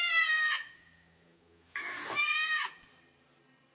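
A cat meowing twice: one call just under a second long at the start, and a second about two seconds in.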